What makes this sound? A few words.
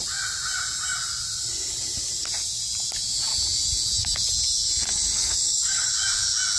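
animal call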